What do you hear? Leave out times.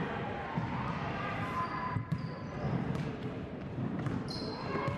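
Basketball bouncing on a hardwood gym floor during play, mixed with indistinct voices of players and spectators in a large hall.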